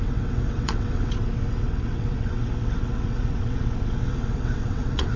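A steady low machine hum, like a motor or engine running, throughout. Two short sharp clicks come about half a second in and near the end.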